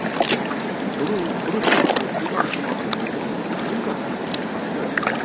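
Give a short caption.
Water trickling and lapping against a stand-up paddleboard gliding over calm sea.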